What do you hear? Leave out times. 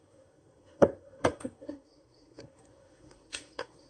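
Paper-covered cardboard boxes being handled and pressed onto a wall to stick them in place.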